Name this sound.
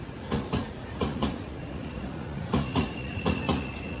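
train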